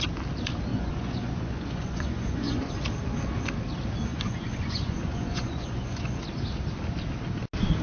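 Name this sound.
ambience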